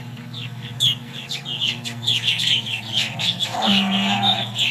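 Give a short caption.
A flock of purple martins calling on the wing around their colony housing: a continuous chatter of short, high, falling chirps, busier in two stretches, over a steady low hum.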